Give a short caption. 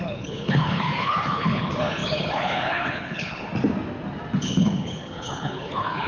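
Floorball being played in a large echoing sports hall.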